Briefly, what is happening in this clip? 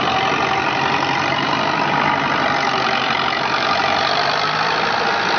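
Massey Ferguson 185 tractor's four-cylinder diesel engine running steadily under load while pulling a rotary tiller through dry ground.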